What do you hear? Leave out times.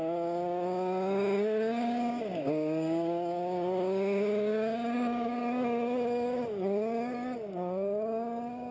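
Rovan LT305 30.5cc two-stroke gas engine of a Losi 5ive-T RC truck running at high revs, its pitch dipping and climbing back a few times as the throttle is eased and reapplied.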